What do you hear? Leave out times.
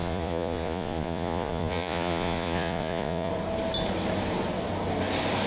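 Long-reach demolition excavator running steadily as it breaks up a concrete building, with scattered cracks and clatter of breaking concrete and falling debris.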